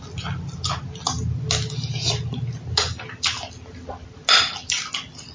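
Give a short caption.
Metal spoon clinking and scraping against a glass dish of rice: a run of irregular sharp clicks, a few much louder than the rest, with chewing and mouth sounds between them.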